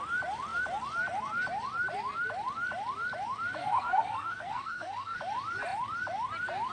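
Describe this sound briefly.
Ambulance siren on a Hyundai H-1 ambulance, sounding in fast yelp mode.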